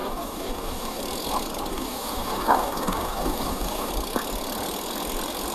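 Bicycle rolling over cobbles and paving, heard through a handlebar-mounted camera: a steady rattling rumble with a few sharp clicks.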